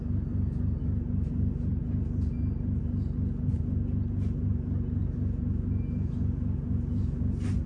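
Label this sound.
bus engine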